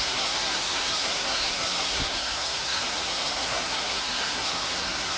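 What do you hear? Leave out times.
Floodwater rushing down a street in a steady torrent, with torrential rain, a continuous even rushing noise. A faint wavering high tone runs through it.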